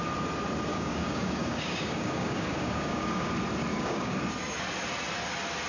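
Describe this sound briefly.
MEBOR HTZ 1200 Plus horizontal band sawmill running and sawing through a log. Spells of harsher, hissing cutting noise alternate several times with steadier running that carries a thin whine.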